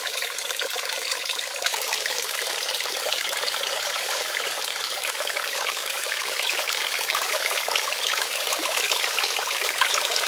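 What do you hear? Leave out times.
Thin streams of water trickling steadily from the clay spouts into a shallow pond, splashing lightly on the water's surface.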